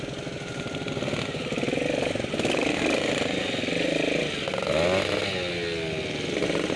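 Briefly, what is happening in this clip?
Trials motorcycle engines revving in short, uneven blips.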